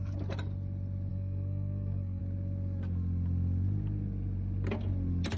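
Mini excavator's diesel engine running steadily with a hydraulic whine, with a couple of single knocks. Near the end a hydraulic breaker starts hammering rapidly on brick masonry, many blows a second.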